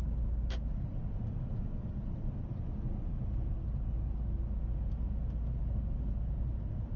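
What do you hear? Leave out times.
Mercedes-Benz Arocs truck's six-cylinder diesel engine and road rumble heard from the cab while driving, steady and low, with the engine note shifting slightly. Several short, sharp clicks or rattles come through at scattered moments.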